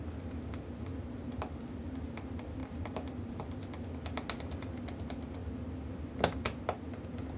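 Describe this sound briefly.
A spatula stirring thick hot-process soap batter in a plastic mixing bowl, mixing in the fragrance.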